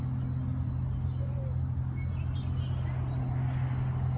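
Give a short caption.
A steady low engine hum, like a distant motor.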